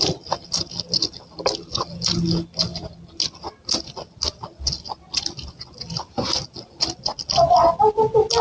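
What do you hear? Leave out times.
A person chewing sweet corn and fried chegodilu rings close to the microphone: a steady run of many short, sharp crunching clicks.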